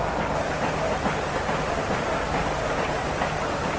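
Steady noise of a large football stadium crowd.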